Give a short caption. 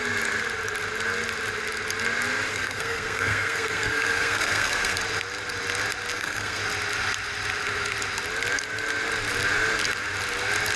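Snowmobile engine easing off with falling pitch and dropping to a low, quieter run.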